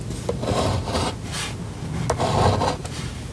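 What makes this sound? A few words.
scratch-off ticket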